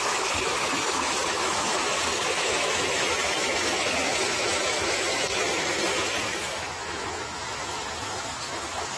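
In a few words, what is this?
stream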